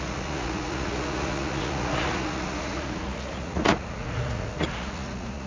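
Heavy construction machinery running with a steady engine hum whose tones shift partway through, and two sharp knocks about three and a half and four and a half seconds in.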